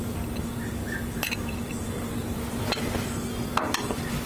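A metal spoon clinking now and then against a ceramic plate and a steel pot as risotto rice is spooned into the pot, about five clinks in all, over a steady low hum.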